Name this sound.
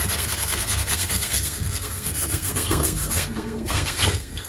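scrubbing brush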